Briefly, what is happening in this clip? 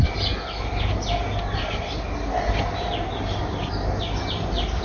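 Small birds chirping, many short high chirps and quick falling notes, over a low steady hum.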